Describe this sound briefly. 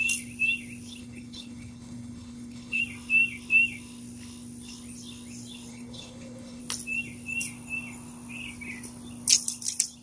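A bird chirping in quick groups of three short notes over a steady low hum.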